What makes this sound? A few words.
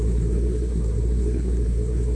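car engine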